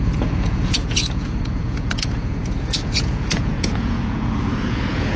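Scattered sharp metallic clicks and clinks from handling the trailer's ratchet tie-down straps and hooks, about six over a few seconds. Under them runs a steady low engine rumble.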